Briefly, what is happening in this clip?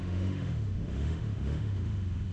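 Four-wheeler (ATV) engine revving as it drives through mud, its pitch rising and falling again and again.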